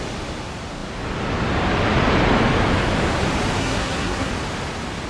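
A steady rushing wash of noise with no distinct tones, swelling to a peak about halfway and easing off near the end, like a wave washing in.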